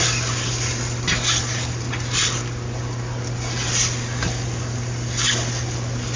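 Spatula scraping and turning cooking egg whites in a Teflon pan: a handful of short swishes, the sharpest about two and a half and five and a half seconds in, over a steady low hum.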